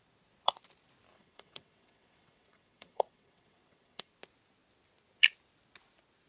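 Dry twigs crackling and snapping as a newly lit campfire is fed with kindling: a sparse run of about nine sharp pops, the loudest about five seconds in.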